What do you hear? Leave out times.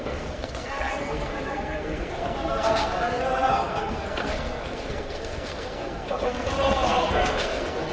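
Indistinct shouting voices from the ringside crowd and corners, with dull thuds of the boxers' footwork and punches on the ring canvas.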